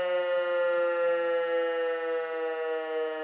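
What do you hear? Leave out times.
DS977 civil-defence motor siren winding down after its test alarm: its tone slides slowly and steadily lower in pitch and fades as the rotor coasts to a stop.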